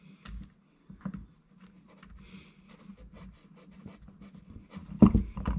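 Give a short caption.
Small metal clicks and scrapes from handling a snowmobile power valve assembly.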